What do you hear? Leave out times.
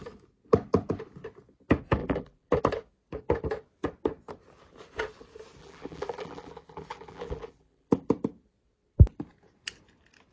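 Miniature toys and their packaging handled close up: irregular clicks, taps and knocks.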